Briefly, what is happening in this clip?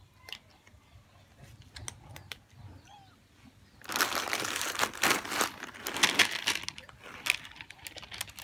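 Cats eating dry kibble from a tray, with scattered small crunches and clicks.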